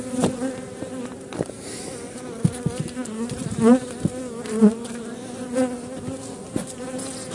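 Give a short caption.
Honeybee colony humming from an open, crowded hive: a steady buzz.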